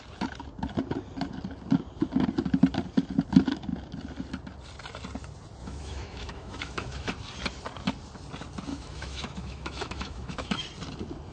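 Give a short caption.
Borzoi puppy digging and pawing at grassy soil.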